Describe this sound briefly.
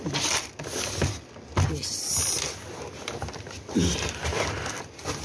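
Cardboard and plastic-wrapped plastic bottles being handled: irregular crinkling, rustling and scraping as cardboard is pressed and shifted around the bottle bundle.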